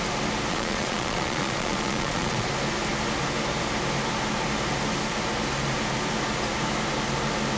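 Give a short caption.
Steady background noise of a running fan: an even hiss with a faint low hum, unchanging throughout.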